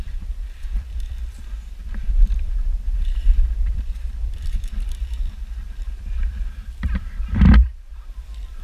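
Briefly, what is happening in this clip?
Wind buffeting a body-worn action camera's microphone as a low, uneven rumble, with faint distant voices.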